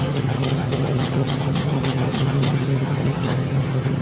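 Crayon scratching on paper in quick back-and-forth strokes, about four or five a second, as a dress is coloured in; faint, with a low steady hum underneath.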